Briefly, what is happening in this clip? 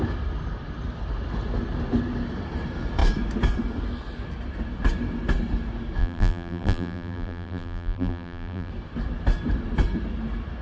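Loco-hauled Mk4 passenger coaches rolling slowly past along the platform with a steady low rumble.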